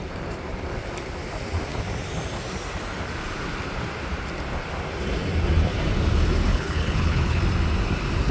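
Open-top tour bus driving through city traffic: a steady traffic and engine rumble that grows louder about halfway through.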